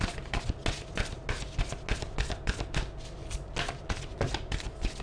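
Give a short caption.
Tarot cards shuffled by hand: a dense, irregular run of quick card clicks and flicks.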